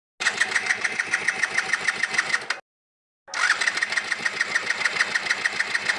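Mahindra Duro 125cc four-stroke scooter engine turning over in an attempt to start it, with a rapid, even pulsing. It comes in two spells, the first about two and a half seconds long, then a short break and a longer second spell.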